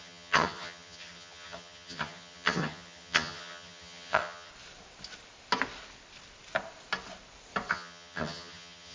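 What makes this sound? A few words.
stirring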